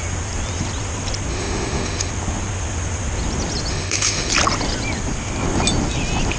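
A perch dropped back into the water by hand, landing with one short sharp splash a little past halfway, followed by a few smaller splashes.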